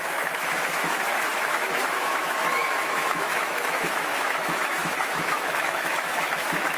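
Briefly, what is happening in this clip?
A large crowd applauding steadily with dense, continuous clapping: the ovation for a completed nine-storey human tower (castell).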